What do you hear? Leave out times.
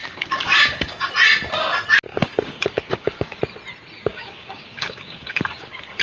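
Domestic chickens clucking.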